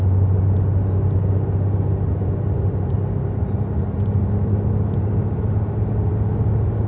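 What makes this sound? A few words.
vehicle engine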